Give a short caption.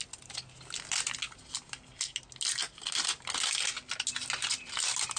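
Plastic clicks, scrapes and rustling as batteries are handled and fitted into a small plastic battery holder.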